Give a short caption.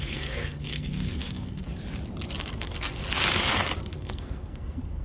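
Clear plastic packaging crinkling and rustling as it is handled.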